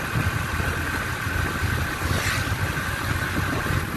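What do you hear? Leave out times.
Engine of a moving road vehicle running steadily, heard from on board, with a low road rumble and a steady high whine.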